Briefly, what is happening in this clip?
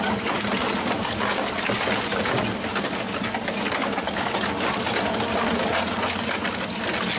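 Twin-shaft shredder's rotating cutter shafts tearing up a car body: constant metallic crunching and cracking over the steady hum of the drive.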